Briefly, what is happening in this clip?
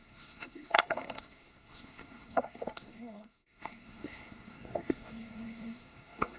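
A long thin wooden rolling pin knocking and clacking on a wooden board as dough is rolled out into a thin sheet, in short irregular strokes.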